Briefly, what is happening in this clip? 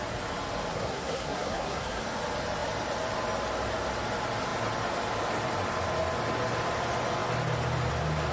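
The 1980 Ford Landau's V8 engine idling steadily with the air conditioning switched on, a constant mechanical hum.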